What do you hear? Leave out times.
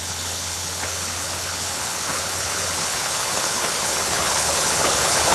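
Steam locomotive working hard as it approaches and passes close by.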